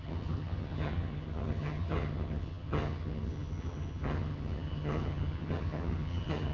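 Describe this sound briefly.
Passenger train running slowly: a steady low rumble with irregular clicks of the wheels over the rail joints.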